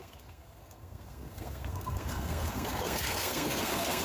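Seawater washing and trickling over shoreline rocks, faint at first and swelling louder about two seconds in as the water surges across the rocks.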